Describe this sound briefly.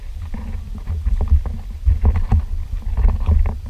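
Low, gusty rumble of wind and handling on a hand-held camera's microphone, with scattered light knocks and scuffs of footsteps on stony ground.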